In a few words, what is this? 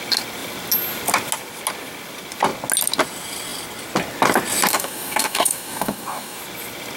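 reloading press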